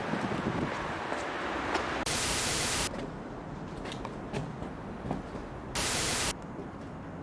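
Two bursts of loud hissing TV static as the monitor's video signal breaks up: a first burst under a second long about two seconds in, and a shorter one about six seconds in as the screen turns to snow. A quieter steady hiss with faint clicks runs underneath.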